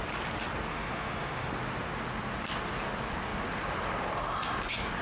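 A few faint clicks and taps from handling a polystyrene foam natto tray, the loudest a little under three seconds in, over quiet room tone.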